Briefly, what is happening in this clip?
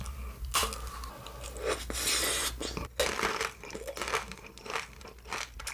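Close-miked biting and chewing of Shine Muscat grape tanghulu.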